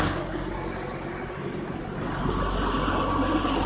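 Low-flying helicopter giving a steady engine-and-rotor drone that dips early and then slowly grows louder.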